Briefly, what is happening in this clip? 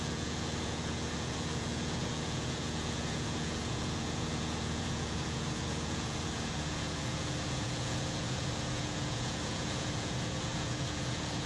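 Steady drone of a small aircraft's engine in flight, a dense rushing noise with several low hum tones.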